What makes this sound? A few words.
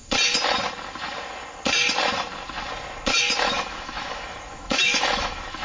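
gunshots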